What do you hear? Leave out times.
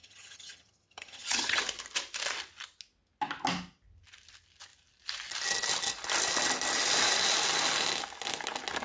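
Plastic piping bags full of sprinkles and beads crinkling and rustling as they are handled and squeezed out, in several bouts with quiet gaps between.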